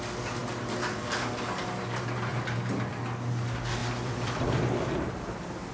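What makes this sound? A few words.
garage door opener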